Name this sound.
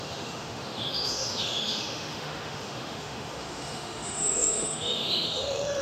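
scissors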